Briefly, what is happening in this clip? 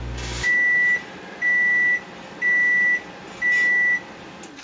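Microwave oven running with a steady low hum while a metal fork touching the metal at the side of the turntable arcs, crackling in short bursts.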